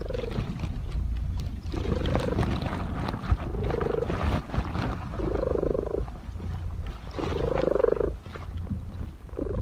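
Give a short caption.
Domestic cat purring while napping.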